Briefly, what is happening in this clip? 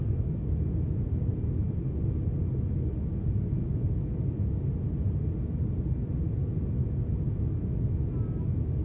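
Steady low roar of a Boeing 787 in flight, engine and airflow noise heard inside the passenger cabin.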